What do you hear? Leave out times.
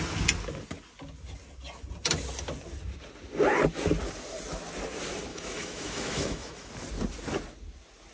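Nylon sleeping bag and stuff sack rustling and swishing as the bedding is unpacked and spread out.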